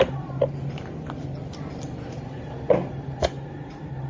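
Sharp clicks and knocks of a small e-liquid bottle and a steel vape atomizer being handled on a glass counter, the loudest knock about two and a half seconds in. A faint low hum runs underneath and stops near the end.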